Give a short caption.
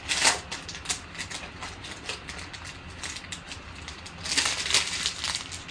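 Foil trading-card pack wrapper crinkling as it is torn open and peeled off the cards, in a series of sharp crackles.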